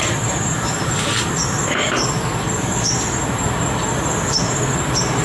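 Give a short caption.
Light handling of an electric stand-fan motor as it is wiped and fitted back onto its stand: a few short clicks and knocks.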